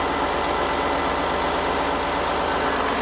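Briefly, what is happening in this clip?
A fishing boat's inboard engine idling steadily, heard up close in the engine room. The sound shifts abruptly in tone a few times.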